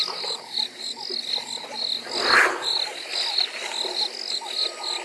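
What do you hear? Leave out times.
Dawn bushveld ambience: a steady, evenly pulsing insect chorus.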